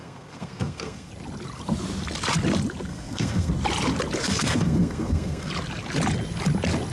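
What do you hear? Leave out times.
Wind rumbling on the microphone aboard a small boat at sea, with irregular sharp knocks.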